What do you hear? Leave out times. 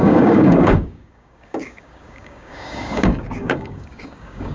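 Rustling and knocks of someone moving about inside a car.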